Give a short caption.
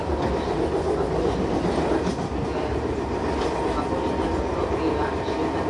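Tobu 10000 series electric train running at speed, heard from inside the car.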